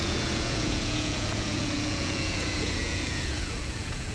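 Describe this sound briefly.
Suzuki V-Strom 650's 645 cc V-twin engine under way, its pitch rising and falling as it revs through the gears, with wind on the microphone.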